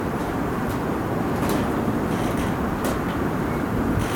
Hures-la-Parade, France - Tempest
This is the night I was almost died. In a terrible tempest, temperature falled to -13°C. I was sleeping outside because of the hiking, it was not intended to be so hard. Here is the moment in the first barn I found, after the tempest.
6 March, 05:30